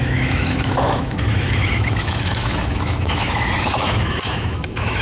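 Small battery-powered RC car with one rear motor driving over rough asphalt: a steady low rumble with a series of sharp clicks and knocks, thickest a little before the end.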